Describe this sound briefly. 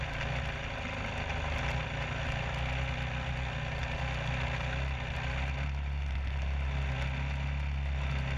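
An engine running steadily, a low hum whose pitch shifts a few times.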